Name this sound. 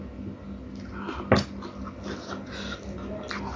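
glass and plate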